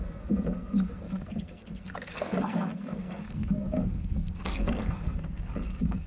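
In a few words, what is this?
canoe paddle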